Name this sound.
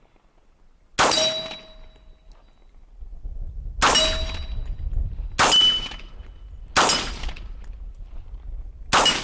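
rifle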